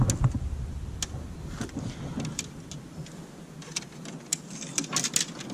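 Low wind rumble on the microphone that eases off about two seconds in, then a run of light clicks and knocks as fishing rods and reels are handled.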